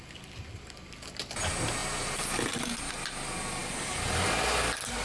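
Car tyre rolling slowly over gravel and crushing small plastic objects under it, with a grinding crunch and sharp cracks about two and a half seconds in and again near the end.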